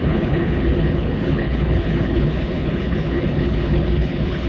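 Steady outdoor city ambience in the rain: a continuous low rumble with a hiss on top and no distinct events.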